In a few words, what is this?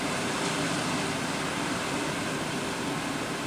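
ship engine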